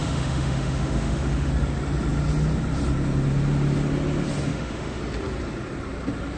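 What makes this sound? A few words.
truck engine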